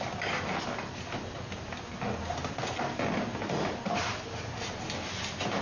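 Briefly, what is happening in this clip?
Plastic seat belt trim cover of a C6 Corvette being worked loose and lifted off by hand: a run of small clicks, scrapes and light knocks.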